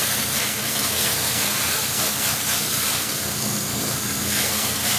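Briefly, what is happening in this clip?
Beef patties and shrimp sizzling on a hot flat-top griddle over a steady low hum.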